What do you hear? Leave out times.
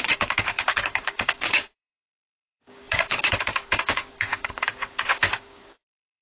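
Typing on a computer keyboard.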